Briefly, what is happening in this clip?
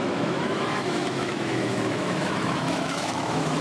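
Race car engines running hard around the track, a loud, steady din of engine noise.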